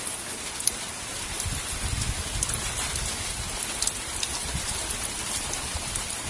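Steady rain falling, an even hiss with many single drops ticking close by.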